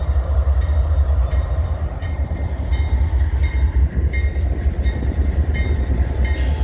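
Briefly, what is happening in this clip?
Diesel freight trains passing.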